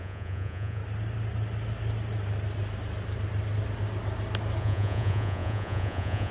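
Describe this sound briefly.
A distant engine drones with a steady low hum.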